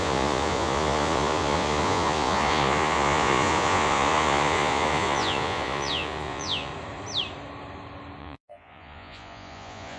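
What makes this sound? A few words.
train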